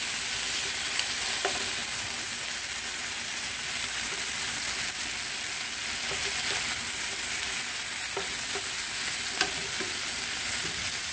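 Chicken drumsticks sizzling steadily in olive oil in a nonstick frying pan. Now and then the tongs click against the pan as the pieces are turned.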